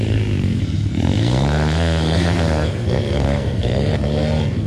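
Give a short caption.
Pit bike engine being ridden hard, revving up and falling back again and again as the throttle is opened and closed.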